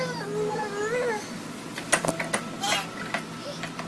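A baby's whiny vocalizing: two drawn-out, wavering cries in the first second and a half, followed by a few light taps and clicks and a short squeak.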